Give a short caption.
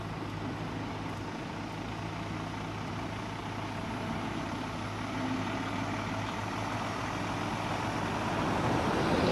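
Heavy tractor unit's diesel engine running slowly with a steady low hum while it tows a Shinkansen car on a low trailer.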